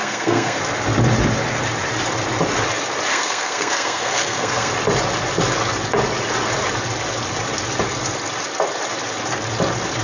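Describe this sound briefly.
Vegetables in tomato sauce sizzling steadily in a frying pan.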